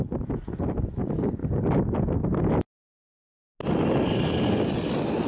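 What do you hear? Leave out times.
Heavy wind rumble on the microphone.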